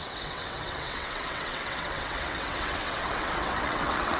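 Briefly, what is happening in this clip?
Insects chirping steadily on a summer night, mixed with the sound of a train approaching.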